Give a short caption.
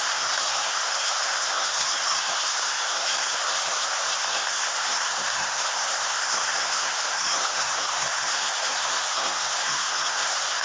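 Heavy rain falling steadily on broad leaves and wet ground, a dense, even hiss that does not let up.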